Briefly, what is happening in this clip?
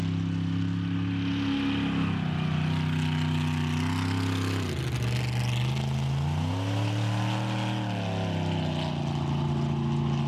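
A mega truck's big engine running hard under racing throttle.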